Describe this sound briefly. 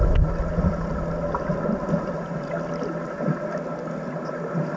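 Underwater sound heard through a camera held by a snorkeler: water rushing and sloshing past the housing, over a steady hum of several tones.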